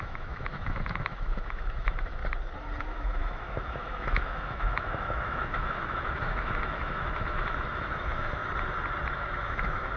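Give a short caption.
Electric scooter ridden fast downhill: wind on the microphone and tyre rumble on the road, with a steady whine and scattered rattling clicks from the bumps.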